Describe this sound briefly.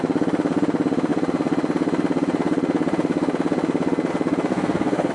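Steady drone of an aircraft's engines heard from inside the cabin, with faint steady tones over a rushing noise.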